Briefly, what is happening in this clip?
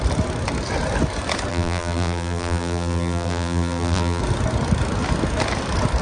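Riding a bicycle along a city street: steady road and wind noise with scattered clicks.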